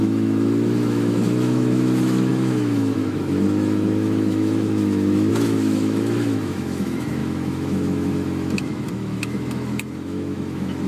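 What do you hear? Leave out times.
Pickup truck engine heard from inside the cab, revs rising and falling under load as it climbs a steep rocky off-road hill.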